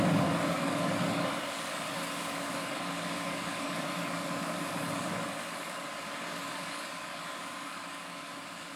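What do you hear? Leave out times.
John Deere 9600 Maximizer combine's 7.6-litre, 466-cubic-inch diesel engine and threshing machinery running steadily under load while harvesting wheat, with a steady hum over the engine noise.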